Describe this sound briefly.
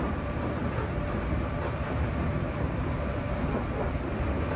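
Interior running sound of a JR East 211-series 0-subseries electric multiple unit: a steady rumble of wheels on rail and the car body, with a faint steady whine from the traction motors and gearing.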